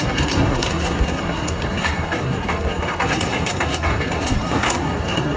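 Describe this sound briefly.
Mechanical clicking and rattling, many small irregular ticks, over a steady low hum.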